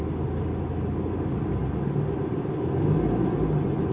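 Daihatsu Charade Classy engine idling steadily, heard from inside the cabin, with the air conditioning switched on; the hum gets a little louder about three seconds in.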